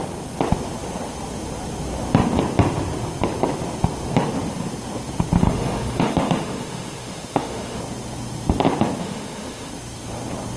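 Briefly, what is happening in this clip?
Aerial fireworks shells bursting in an irregular string of sharp bangs, dozens of them, some in quick clusters.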